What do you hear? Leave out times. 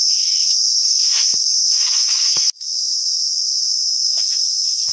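A steady, high-pitched chorus of insects buzzing, which drops out for an instant a few times.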